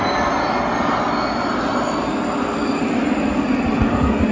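G scale model diesel locomotives rolling along outdoor garden-railway track: a steady rumble of wheels and motors on the rails, with faint high-pitched wheel squeals gliding in and out.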